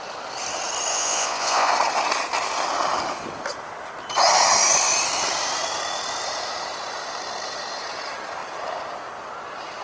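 Traxxas 1/16 Slash VXL RC truck's brushless electric motor whining at speed, high-pitched and rising and falling as it is driven. It swells about a second in, drops back briefly, then comes in suddenly and loudly about four seconds in and fades away with its pitch falling.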